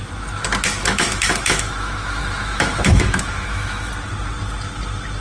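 Several sharp clicks in quick succession about half a second in, then a louder knock with a dull thud about two and a half seconds in, over a faint steady hiss: cookware on a lit gas stove.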